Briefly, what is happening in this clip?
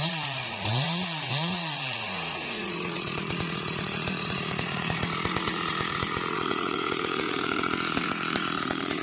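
Stihl MS382 two-stroke chainsaw cutting through a wadang log.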